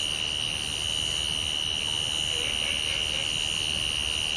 Zhonggua Rd., 桃米里, Taiwan - In the grass
In the grass, Frog Sound, Sound of insects, late at night
Zoom H2n MS+XY